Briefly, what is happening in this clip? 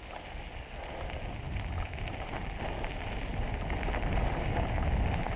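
Mountain bike riding on a dirt trail: wind rumbling on the camera's microphone over a crackle of tyres rolling on dirt and gravel, with small clicks and rattles from the bike.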